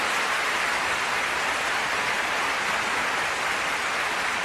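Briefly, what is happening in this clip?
Audience applauding steadily in a theatre.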